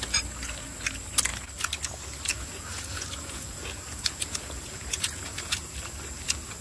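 Eating sounds: chewing and mouth smacks with scattered small clicks of fingers picking food from foil and a glass bowl, over a steady low rumble and a faint steady high tone.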